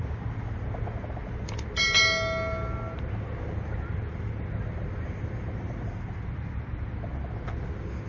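Steady low rumble of distant city traffic. About one and a half seconds in, a bell rings once with a sharp ding that fades over about a second.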